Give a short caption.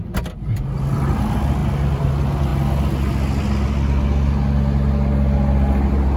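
Farm tractor engine running steadily, driving a vertical mixer feed wagon through its power take-off shaft.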